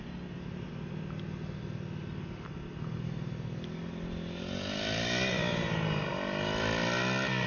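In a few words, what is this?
dirt bike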